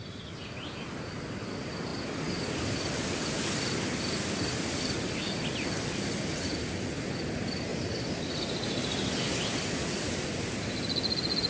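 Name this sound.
stream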